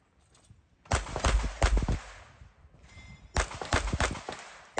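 Pistol shots fired in quick strings during a practical-shooting stage: three shots about a second in, a pause of a second and a half, then about five more in quick succession, each with a short echo.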